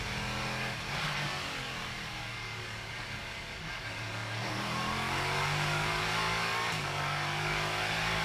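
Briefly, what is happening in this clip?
Ligier JS P320 LMP3 race car's Nissan V8, heard from the cockpit.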